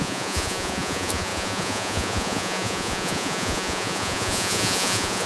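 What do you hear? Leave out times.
Rushing mountain stream: a steady wash of white water tumbling over rocks.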